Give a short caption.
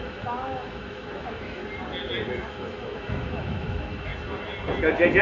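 Voices of spectators and players calling out and chattering at a distance.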